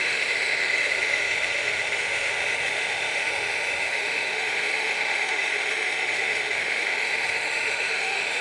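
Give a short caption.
Radio-controlled scale CAT wheel loader working: a steady high whine from its electric motors, with a lower hum that cuts in and out several times as it drives and works the bucket.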